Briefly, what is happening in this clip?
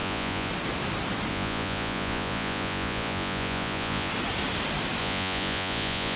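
Waterfall, two strands of water pouring over rock into a plunge pool: a steady, even rush of falling water.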